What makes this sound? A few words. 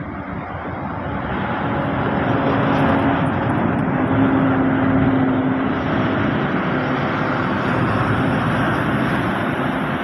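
bus engine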